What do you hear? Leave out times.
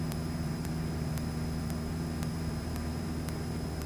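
Cessna 172's engine at takeoff power, heard only as a faint, steady low drone under a steady hiss.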